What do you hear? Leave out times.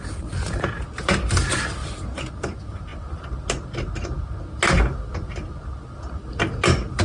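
Scattered plastic clicks and knocks as a wiring connector is pushed into a gas boiler's circuit board and its cables and casing are handled.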